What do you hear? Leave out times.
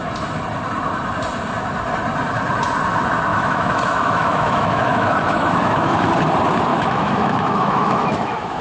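Miniature ride-on railway train approaching along its track.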